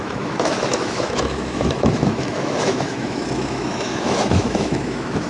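Beyblade spinning top spinning in a plastic stadium, a faint steady whir, with a few scattered sharp clicks and knocks in the first half.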